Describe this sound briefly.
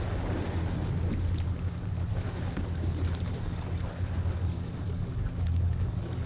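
Steady low drone of a boat engine running out on the water, over a constant hiss of wind and waves, with a few faint clicks.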